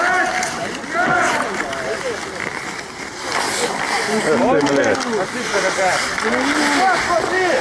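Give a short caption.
Players shouting and calling to one another on an outdoor bandy rink, over the steady scrape of skates on ice and occasional sharp clacks of sticks and ball.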